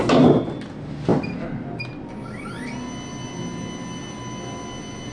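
A scrape as a chair is pulled up, a click and two short beeps, then a DJI Avata's motors spin up with a rising whine and settle about three seconds in into a steady whine of several tones, idling on the table with its stock five-blade propellers.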